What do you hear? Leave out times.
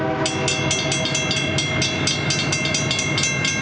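Union Pacific diesel freight locomotive's air horn sounding a chord of several notes in separate blasts.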